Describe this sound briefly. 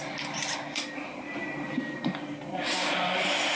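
A few sharp clicks as a handheld vape device is handled.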